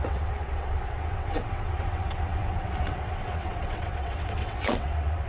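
Dental floss being worked through the double-sided tape behind a factory truck emblem: faint rubbing over a low steady rumble, with one sharp snap about four and a half seconds in.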